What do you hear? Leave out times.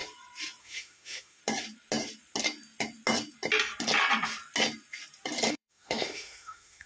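A steel spoon scraping and clinking against a metal kadai while stirring fried dried prawns.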